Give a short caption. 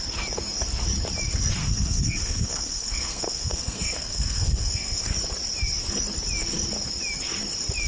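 Night insect chorus of crickets.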